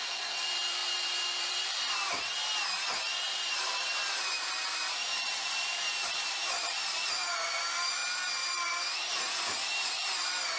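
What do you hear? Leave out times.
Bosch EasyCut 12 cordless 12-volt nanoblade saw running continuously as it cuts through a block of wood.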